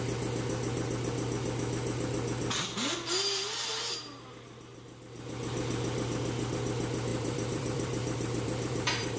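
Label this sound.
angle grinder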